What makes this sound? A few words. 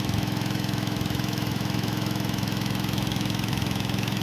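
boat engine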